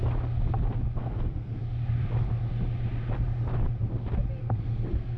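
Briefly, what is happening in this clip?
Wind buffeting the camera's microphone on a moving pontoon boat: a steady low rumble with scattered knocks.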